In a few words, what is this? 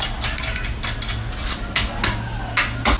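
plastic basins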